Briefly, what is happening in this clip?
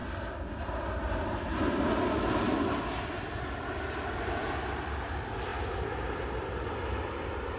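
Jet airliner on landing approach.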